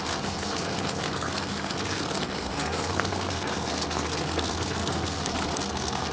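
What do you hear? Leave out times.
Beef and broccoli in a brown sauce simmering and sizzling in a pan, a steady, dense crackle and bubbling.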